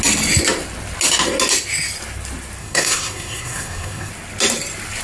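A metal spoon stirs and turns chicken wings through thick, sticky reduced Coca-Cola glaze in a stainless steel pan. It knocks and scrapes against the pan about five times, over a faint sizzle from the glaze.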